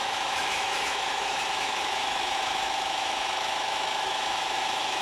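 Battery-powered Thomas & Friends Trackmaster toy train motor whirring steadily as the engine runs its cars around plastic track.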